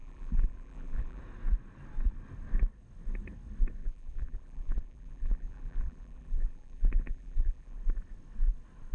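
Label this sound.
footsteps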